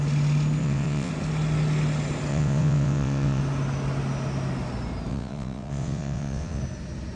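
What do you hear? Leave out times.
Vehicle engine and road noise heard from inside the cabin while driving.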